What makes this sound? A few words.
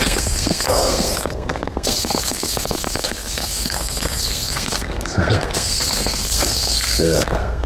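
spray can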